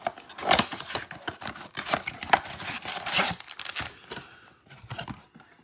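Cardboard trading-card blaster box being torn open by hand: a dense run of ripping and crinkling for about four seconds, then a few lighter rustles as the foil-wrapped packs are handled and set down.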